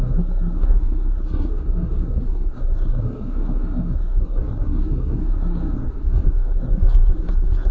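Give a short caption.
A van's engine running, with road noise heard from inside the cab as it drives off slowly.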